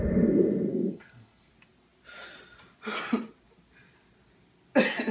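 A loud, muffled low rumble of the phone's microphone being handled for about the first second. Then three short sobbing breaths from a grieving person, spaced a second or two apart.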